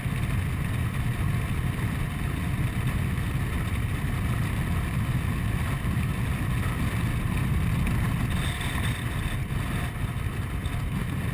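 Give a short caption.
Honda Forza 125 scooter on the move, its single-cylinder engine and CVT running steadily under low wind buffeting on the camera microphone, swelling briefly a couple of times.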